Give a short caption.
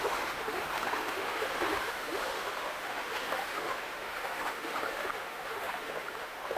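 Small waves lapping and washing on a sandy shore, a soft steady wash.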